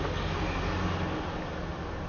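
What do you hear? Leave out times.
Steady low rumble of vehicle or workshop background noise.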